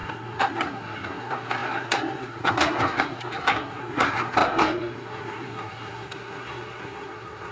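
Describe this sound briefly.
Komatsu PC130 hydraulic excavator's diesel engine running steadily under load, with sharp knocks and clatter of rock and dirt as the steel bucket digs into stony ground.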